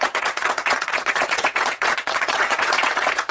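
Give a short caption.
Audience applauding, a dense patter of hand claps from a modest crowd.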